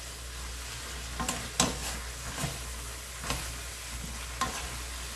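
A spatula stirring and tossing bean sprouts and squid in a thick sauce in a nonstick frying pan, over a faint steady sizzle, with a few short scrapes and taps against the pan.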